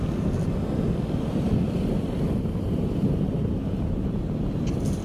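Steady wind noise on the microphone together with the running noise of a motorbike riding along the road, a dense low rumble.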